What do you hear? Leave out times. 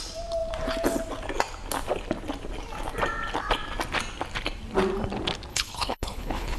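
A person chewing and biting into boiled dumplings, a steady run of small, irregular mouth clicks and smacks.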